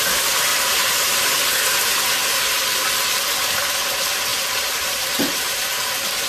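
Chicken pieces sizzling in hot oil with sautéed garlic, ginger, onion and tomato: a steady frying hiss as the meat starts to sear. A small knock about five and a half seconds in.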